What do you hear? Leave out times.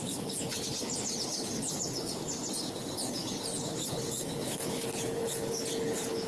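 Small songbirds chirping and twittering in quick, high-pitched bursts throughout, over a steady outdoor background hiss.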